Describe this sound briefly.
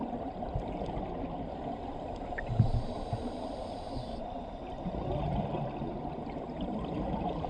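Scuba diving breathing heard underwater through the camera housing.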